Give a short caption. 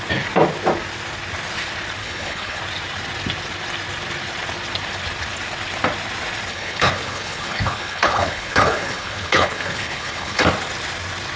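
Chopped vegetables and pineapple chunks sizzling in a frying pan, stirred with a wooden spoon.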